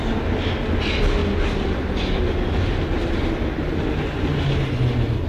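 Interior of a Soviet-built metro car running through a tunnel: a steady loud low rumble with scattered clicks and clatter from the wheels on the track. Near the end, a low hum falls slightly in pitch.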